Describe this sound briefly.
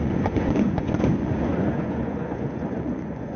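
Aerial firework shells bursting.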